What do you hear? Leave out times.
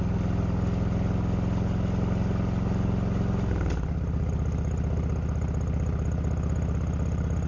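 Motorcycle engine pulling away at low revs and climbing in pitch as it accelerates.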